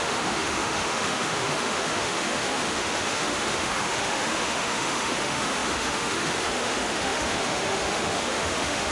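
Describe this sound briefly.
Rain falling steadily: a loud, even hiss with no breaks.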